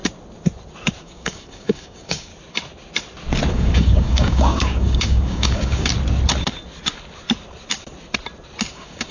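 A dog scrabbling and pawing at loose soil. A louder burst of scratching starts about three seconds in and lasts some three seconds, among scattered small clicks and crackles of dirt and twigs.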